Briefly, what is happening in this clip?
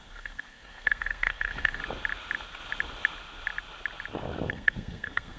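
Skiing on groomed snow.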